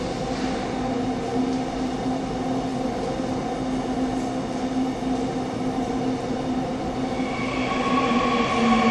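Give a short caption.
Seoul Metro new 3000-series electric train rolling slowly into the station, with a steady hum of motor tones over rumbling running noise.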